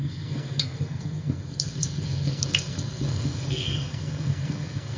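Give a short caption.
Besan pakoras frying in hot oil in a kadai: a soft sizzle with scattered crackles and pops, over a steady low hum.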